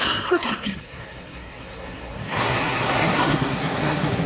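Canoe hull scraping and grinding against the shore as it is pulled in, a steady rough rush that starts about halfway in and lasts about two seconds.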